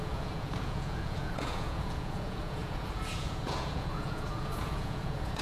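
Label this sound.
tennis ball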